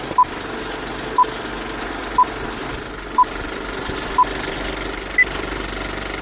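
Film-leader countdown beeps: five short, identical beeps one second apart, then one higher-pitched beep, over the steady clatter of an old film projector running.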